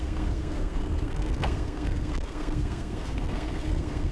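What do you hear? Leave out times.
Wind rumbling loudly on a camera microphone as a Scott mountain bike rolls over a dirt trail, with tyre noise, a steady low hum and scattered clicks and rattles from the bike.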